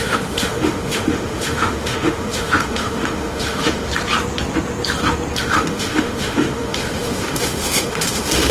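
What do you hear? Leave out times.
Chewing and crunching of frozen ice chunks coated in matcha and milk powder: a steady run of crisp crunches.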